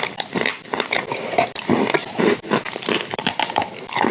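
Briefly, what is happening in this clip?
A person biting and chewing shortbread cookies coated with clay paste and cream, close to a clip-on microphone.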